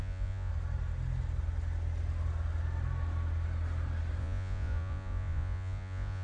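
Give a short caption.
The supercharged 6.2-litre V8 of a 2015 Corvette Z06 idling, heard from inside the cabin as a steady low rumble.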